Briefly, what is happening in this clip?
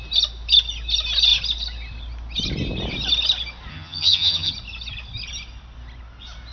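A flock of galahs calling from a tree: many short, high calls overlapping in dense bursts, with brief lulls.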